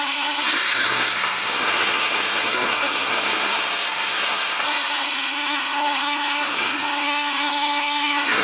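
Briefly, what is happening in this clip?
Montorfano GE14 CNC wire bending machine running through its bending cycle.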